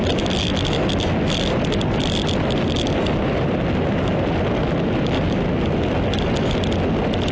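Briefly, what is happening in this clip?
Steady rush of wind on the microphone and road noise from a vehicle travelling along a paved road, with light rattling.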